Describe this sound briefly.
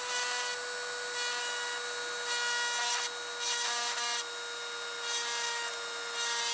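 Handheld rotary tool running with a steady high whine while its fine engraving bit scratches lines into a thin metal lure blade, the scratching coming in short repeated strokes over the motor.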